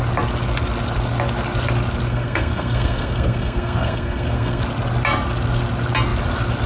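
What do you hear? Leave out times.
Food sizzling in a frying pan while a utensil stirs it, with scattered sharp clicks and scrapes of the utensil against the pan over a steady low hum.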